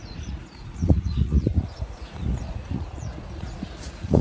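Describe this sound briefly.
Wind gusting across the microphone in uneven low rumbles.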